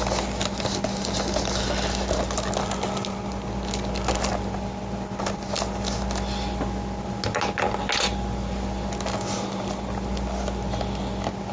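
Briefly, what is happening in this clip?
Clear plastic shrink wrap on a figurine display box crinkling and crackling in scattered bursts as the box is handled and turned, with a few sharper clicks. A steady low hum runs underneath.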